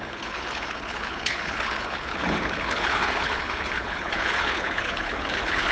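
Wire shopping cart rolling over a hard store floor, with a steady rattle from its wheels and basket.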